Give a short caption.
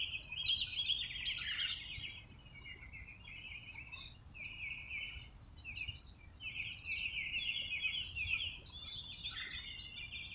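Songbirds chirping and trilling faintly, many short calls overlapping throughout, some with a thin, very high chirp.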